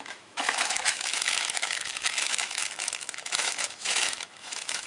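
Thin translucent wrapping sleeve crinkling as it is handled around a phone's leather pouch, a dense crackle of small clicks that starts about half a second in.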